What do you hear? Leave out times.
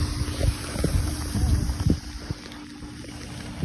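Wind buffeting the microphone in gusts, over a faint steady low hum.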